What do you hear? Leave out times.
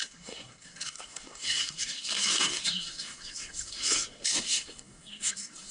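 Digging in loose garden soil with a garden fork and a puppy digging alongside: irregular scraping and crunching of earth with scattered sharp knocks.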